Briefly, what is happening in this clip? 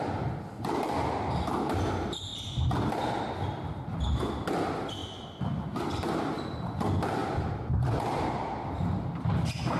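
Squash rally: the ball cracks off rackets and the court walls again and again, with court shoes squeaking on the wooden floor between shots.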